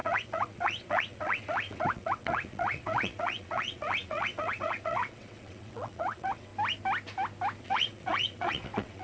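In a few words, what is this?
guinea pig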